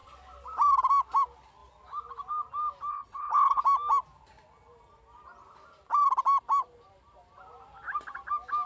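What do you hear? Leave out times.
Zebra dove (perkutut) singing.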